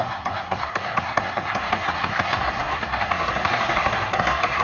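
Lion dance percussion, drum and cymbals, playing a fast continuous roll that swells steadily louder.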